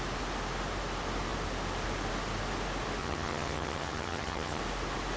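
Steady rush of a shallow trout stream's current flowing over a rocky riffle, an even hiss with no breaks.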